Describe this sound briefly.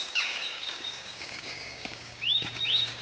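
Songbirds singing in woodland.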